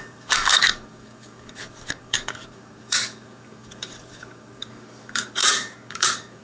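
Sig Sauer P320 9mm pistol being function-checked after conversion to a subcompact grip module: a series of sharp, irregularly spaced clicks and clacks from the slide being racked and the trigger being pulled and reset.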